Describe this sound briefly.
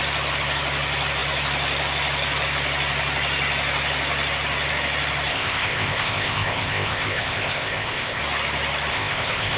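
A homemade sawmill's engine running steadily.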